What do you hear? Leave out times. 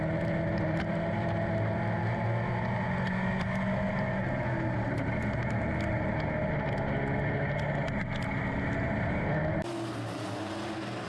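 Dirt-track super truck's race engine heard from inside the cab, running under load with its pitch rising and falling as the driver works the throttle.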